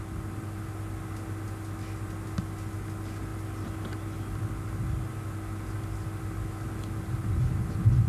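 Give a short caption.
Steady low electrical hum with fainter higher tones, the room's background noise.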